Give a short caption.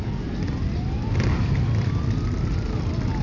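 Many motorcycle engines running together in a dense low rumble as a crowd of bikes moves off slowly.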